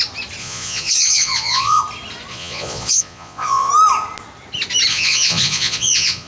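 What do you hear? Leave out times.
Many birds chirping and singing together.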